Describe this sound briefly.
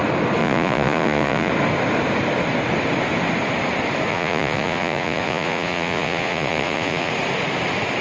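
Waterfall: fast white water pouring over rock close to the microphone, a loud, steady rush of water.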